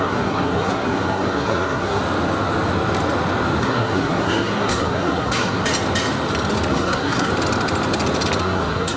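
Steady rushing noise of a glassworks furnace's burners, with a few light clicks over it midway through.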